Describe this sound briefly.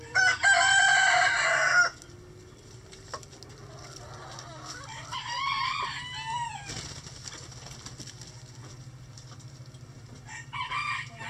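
Bantam roosters crowing.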